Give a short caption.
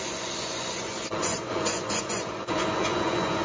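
Milling machine running with a tap in its spindle cutting threads into a hole in a steel plate: a steady motor hum with a high whine.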